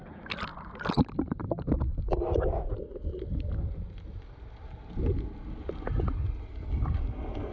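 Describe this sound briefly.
Water moving around an action camera held underwater: a low, muffled rumble and gurgling, broken by a few sharp clicks and splashes.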